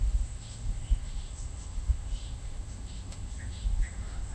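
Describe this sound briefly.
Domestic chickens clucking and calling.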